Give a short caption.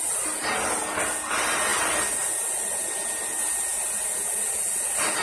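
Roboclean vacuum running with its shampoo spot-cleaning nozzle on carpet.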